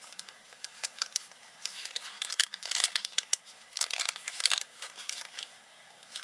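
Red-and-white checkered burger-wrap paper crinkling and crackling as hands pull it open, in quick irregular crackles that are busiest in the middle.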